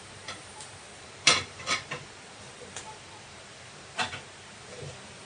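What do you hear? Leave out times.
Scattered light knocks and clicks at irregular intervals.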